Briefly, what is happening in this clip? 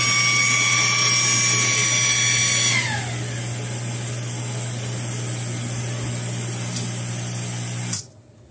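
xTool D1 Pro 40 W diode laser engraver at work over the steady hum of its exhaust fan and air assist.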